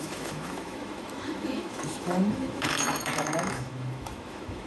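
Hollow plastic fishing bobbers tumbling out of a cardboard parcel onto a hard tabletop: a quick rattling clatter of many small hits, lasting about a second, about three seconds in.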